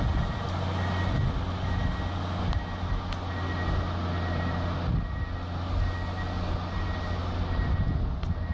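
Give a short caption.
Tracked snow groomer's diesel engine running under load.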